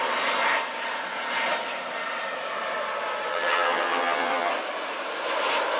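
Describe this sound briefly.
Airbus A320 jet airliners on landing approach.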